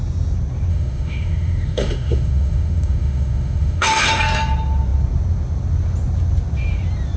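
A single sharp clatter of a hard object about three and a half seconds in, with a brief ringing tone that fades within a second, over a steady low rumble. A few faint short chirps come before and after it.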